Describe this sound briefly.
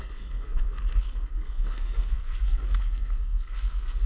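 Wind buffeting a camera microphone as a steady low rumble, over water lapping around a stand-up paddleboard on the sea.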